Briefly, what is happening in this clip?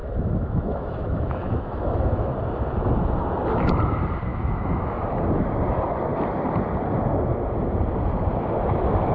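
Whitewater rapids rushing loudly around a kayak, with wind buffeting the microphone and paddle strokes splashing.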